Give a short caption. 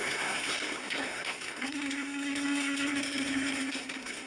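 High-powered countertop blender smashing a tape measure: hard pieces knock and clatter against the jar.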